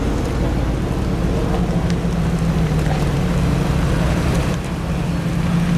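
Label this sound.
car engine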